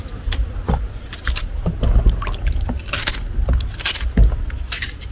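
Kitchen knife cutting through a red onion held in the hand: a run of short, sharp cuts, about two a second and unevenly spaced, over a low steady rumble.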